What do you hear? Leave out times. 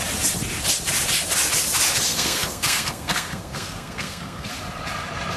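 Class B1A steam locomotive No. 251 passing close by with its train: hissing steam and a rapid run of clicks from the wheels on the rails.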